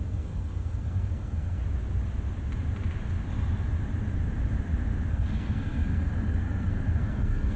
Colloredo-Mansfeld Palace Praha, Česká republika - In the Dancing Hall
The dance hall of the half-forgotten Baroque palace near Charles Bridge. It was built around 1735 for the Prince Vinzenz Paul Mansfeld. Sculptures on the portal and a fountain with a statue of Neptune in the courtyard were most likely made in Matiáš Braun’s workshop. In mid-19th century a neighbouring house was attached to the Palace and a passage was created on the right side of the main façade.